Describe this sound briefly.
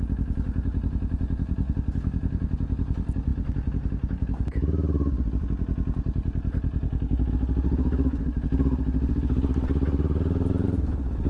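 Kawasaki Ninja 400's parallel-twin engine running while riding, heard from the rider's on-board camera.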